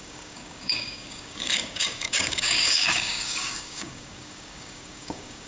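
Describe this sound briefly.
Oiled steel barrel being slid into the bore of a Myford 254 lathe tailstock.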